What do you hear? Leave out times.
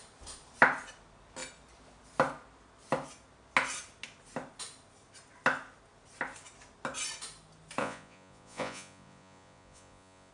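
Kitchen work.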